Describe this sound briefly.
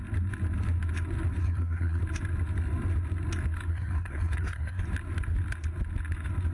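Steady, loud low rumble of wind and road vibration picked up by a GoPro Hero 2 in its housing on a bicycle's seat post while riding, with a constant stream of small clicks and rattles.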